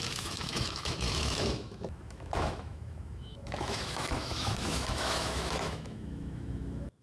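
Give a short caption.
Cardboard box and plastic packaging tray being handled: rustling, scraping bursts broken by sharp clicks and knocks.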